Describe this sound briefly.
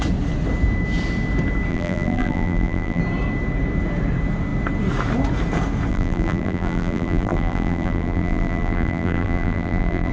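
Steady low hum inside a light rail tram standing at a stop.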